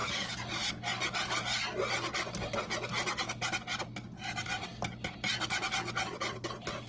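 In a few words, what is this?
whisk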